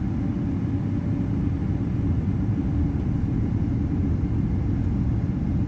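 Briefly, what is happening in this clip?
Steady jet cabin noise beside the Boeing 777-200ER's Rolls-Royce Trent 892 engine on approach.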